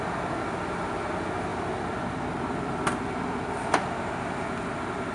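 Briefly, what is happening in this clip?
Nissan 300ZX twin turbo's VG30DETT V6 idling steadily.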